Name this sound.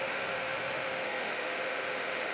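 nitro engine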